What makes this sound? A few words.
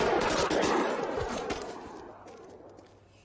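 submachine gun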